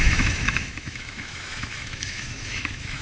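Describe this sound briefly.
Skis sliding and carving over groomed snow on a downhill run, a steady scraping hiss.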